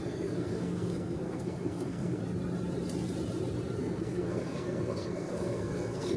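Commercial gas wok burner burning with a steady rushing flame noise and a low hum under a wok of stir-fried rice noodles. It gets clearly louder about six seconds in.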